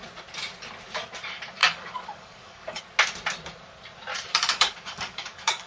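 Irregular sharp knocks and clicks from a person moving in a small room: footsteps, a swivel office chair creaking as he sits and leans back, and shoes landing on a metal filing cabinet about five and a half seconds in.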